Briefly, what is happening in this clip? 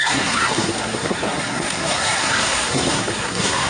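Wind buffeting the microphone over small waves washing onto the beach.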